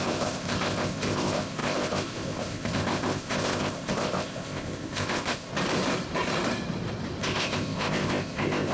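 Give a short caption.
Loud passing freight train of tank cars, flatcars and gondolas: steel wheels clatter over the track in a continuous run of sharp clicks and knocks over a steady rolling rumble.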